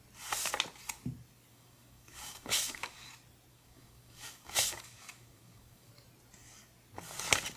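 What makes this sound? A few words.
paper money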